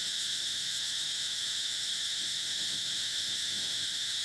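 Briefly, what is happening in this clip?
A steady, high-pitched chorus of insects droning without a break.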